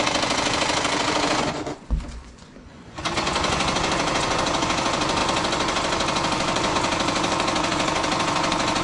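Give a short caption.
Electric sewing machine running at speed, stitching canvas over foam underlayment.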